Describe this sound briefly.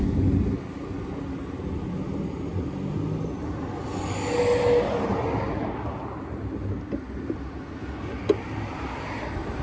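Road traffic.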